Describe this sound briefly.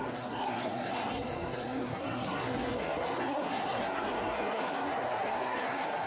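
A basketball being dribbled on a hardwood court in a large, echoing gym, under the steady chatter of a big crowd.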